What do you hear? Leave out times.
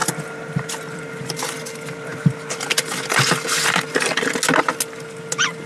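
Unboxing a cordless stick vacuum: cardboard carton, molded pulp tray and plastic-wrapped parts handled and set down, with many rustles, scrapes and light knocks.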